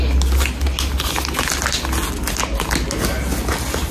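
Gift wrapping paper crinkling and rustling as a small wrapped present is handled, a run of short, irregular crackles.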